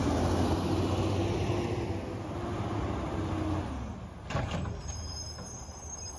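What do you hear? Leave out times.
Garbage truck running.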